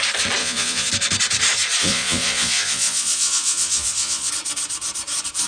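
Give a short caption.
Sandpaper rubbed by hand over the primed sheet-metal cab of a toy truck, wet-sanding. It starts as separate strokes.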